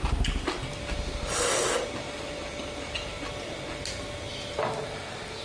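A person eating soup close to the microphone: chewing, a slurp about one and a half seconds in, and a few light clicks of wooden chopsticks.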